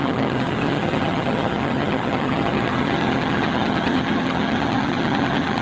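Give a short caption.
Wheat thresher threshing mustard crop, running steadily: a loud mechanical drone with a steady hum.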